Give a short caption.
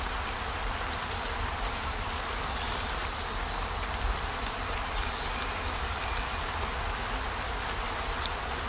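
Steady rain falling on a campervan's roof and windows, heard from inside, with a deep even rumble under the patter.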